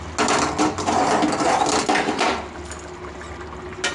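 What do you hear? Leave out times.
Metal spatula stirring and scraping curry in a metal kadai, with irregular clinks and knocks of metal on the pan.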